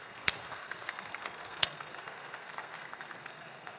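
Audience applauding, with a few sharper single claps standing out, the clapping dying away toward the end.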